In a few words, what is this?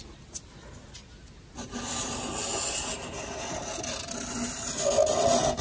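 marker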